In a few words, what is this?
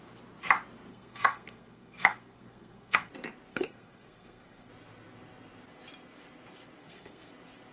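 kitchen knife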